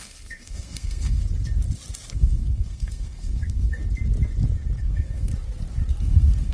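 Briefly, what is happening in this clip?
A herd of goats moving over a rocky hillside, a small bell clinking on and off in a high tone, over a steady low rumble.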